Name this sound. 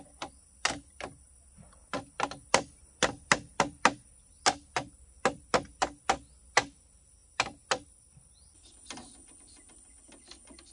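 bamboo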